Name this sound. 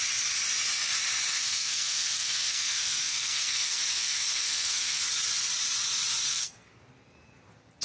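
spray gun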